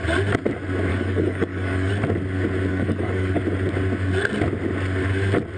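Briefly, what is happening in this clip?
Racing outboard engine on a powerboat running steadily at high revs, under a constant rush of spray and water, with frequent irregular thumps as the hull strikes the waves.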